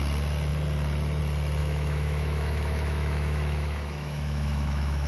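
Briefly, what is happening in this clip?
New Holland TD80 tractor's diesel engine running steadily as the tractor works a muddy rice paddy with its rear implement.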